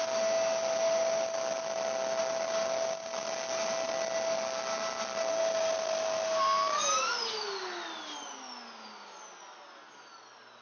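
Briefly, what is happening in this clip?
Vacuum cleaner running steadily with a loud high whine, its hose pulling air through a vacuum-forming box to draw the heated plastic sheet down over the mould.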